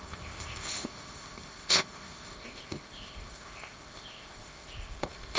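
Folding knife blade tapping and scraping against a window sill and frame: a handful of sharp clicks, irregularly spaced about a second apart, over a low background hum.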